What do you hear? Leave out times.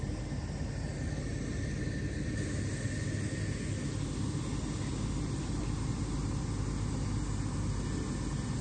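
Steady low engine rumble of a train standing at the platform, running at idle.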